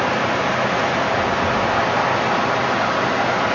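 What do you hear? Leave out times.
Steady road and engine noise of a car driving, heard from inside the car.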